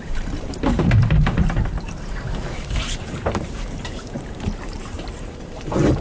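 Wet lobster-pot rope being hauled in by hand over the side of a small boat, with a few knocks against the hull, the loudest about half a second in.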